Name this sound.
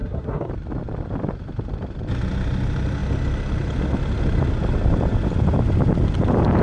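motorcycle engine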